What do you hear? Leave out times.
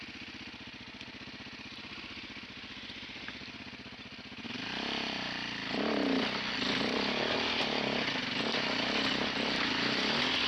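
Off-road dirt bike engine running steadily at low revs.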